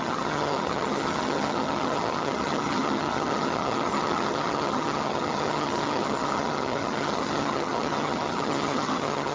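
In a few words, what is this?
freight train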